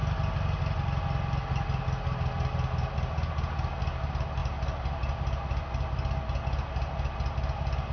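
Toro 616Z zero-turn mower's engine idling steadily.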